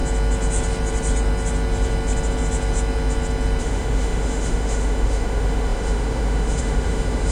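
Pen writing on paper: faint, quick scratching strokes in irregular runs, stopping near the end.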